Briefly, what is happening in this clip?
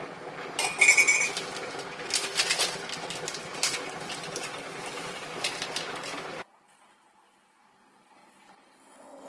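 Liquid splashing and running at a Mr. Coffee drip coffee maker, with sharp clinks of a metal spoon stirring in a ceramic mug. After a sudden cut, a quieter steady hiss from a handheld garment steamer follows.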